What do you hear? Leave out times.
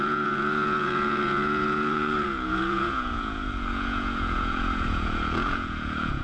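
Yamaha YZ450F dirt bike's single-cylinder four-stroke engine under way, revving up and down with the throttle, with brief dips in pitch a few times.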